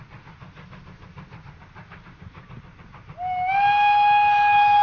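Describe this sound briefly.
Steam locomotive hauling a train away: fast rhythmic exhaust beats fade into a steady rumble.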